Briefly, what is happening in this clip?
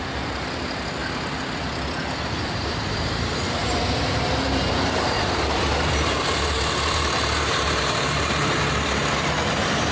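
Road traffic with a heavy vehicle passing.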